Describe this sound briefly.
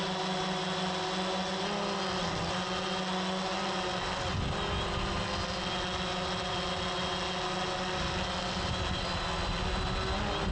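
DJI quadcopter's electric motors and propellers droning steadily, heard through the GoPro mounted on board.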